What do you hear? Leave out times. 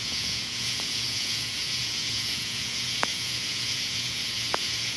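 Steady high-pitched hiss of night-time outdoor ambience, with a few faint ticks scattered through it.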